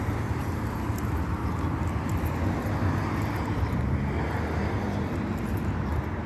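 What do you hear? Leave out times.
Steady road traffic noise of cars passing on a busy street.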